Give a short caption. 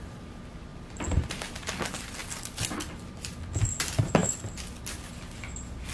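Cat playing at a carpet-lined tunnel on a wooden floor.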